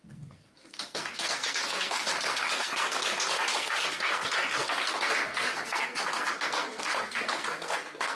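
Congregation applauding: many hands clapping together, starting about half a second in and dying away near the end.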